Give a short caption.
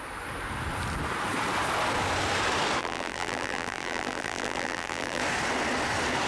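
Amtrak Acela Express high-speed electric trainset passing at speed.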